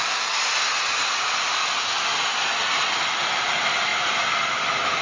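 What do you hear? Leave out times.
Steady rushing noise with almost no deep sound in it.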